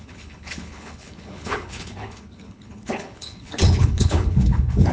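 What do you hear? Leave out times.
A dog nosing and pawing under a fuel tank after a tennis ball.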